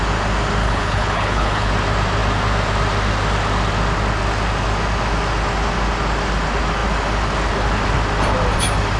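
Heavy wrecker trucks' diesel engines running steadily, a constant low drone with no change in speed, and a faint click near the end.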